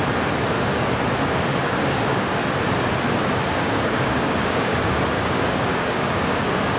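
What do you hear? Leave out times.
Heavy tropical-style downpour: rain falling hard and steady in a loud, even hiss that does not let up.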